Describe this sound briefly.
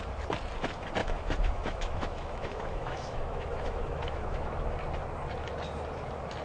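A horse trotting in hand on a gravel lane: a run of sharp hoofbeats crunching on the gravel, with the handler's running footsteps alongside.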